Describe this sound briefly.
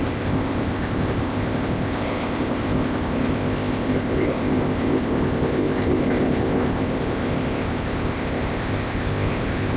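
Freight train cars rolling past at steady speed: a continuous rumble of steel wheels on the rails, with clicking over the rail joints.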